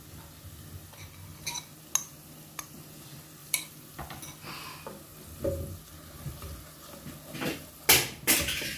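A wooden spoon stirring ground spices into fried onions in a metal pot, scraping and knocking against the pot over a light sizzle of oil. Two louder knocks come near the end.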